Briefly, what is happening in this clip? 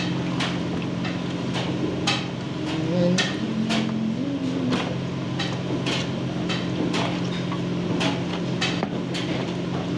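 Chicken pieces being tossed and kneaded by hand in a masala marinade in a tray.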